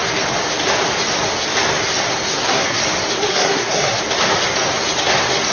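Horizontal steam mill engine running, giving a steady rhythmic mechanical clatter with a faint steady hum.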